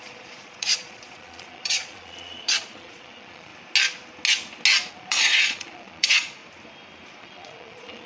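A steel spatula clanking and scraping on a flat iron griddle as thick pav bhaji gravy is mashed and stirred: about nine irregular strikes, with one longer scrape around the middle.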